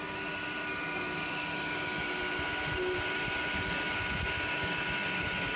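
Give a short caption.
Zortrax M200 3D printer running while it prints.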